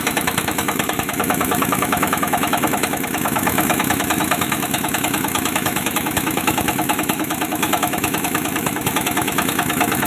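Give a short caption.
An engine running steadily.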